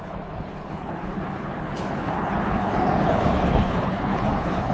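Road traffic passing on a highway bridge: a steady low rumble of vehicles, swelling as one passes about three to four seconds in and then easing off.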